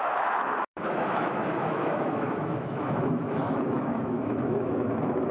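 Jet engines of a three-ship formation of MiG-29 fighters, each with twin RD-33 turbofans, heard as loud, steady jet noise overhead, broken by a split-second dropout about half a second in.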